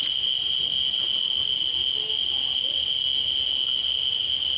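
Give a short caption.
Crickets trilling in a steady, unbroken high tone, with a few short clicks from eating by hand.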